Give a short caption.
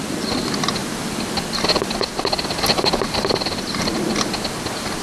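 Caulking gun's plunger rod and trigger mechanism clicking as it is set up on a loaded cartridge: sharp clicks, singly and in quick runs of two or three, about eleven in all.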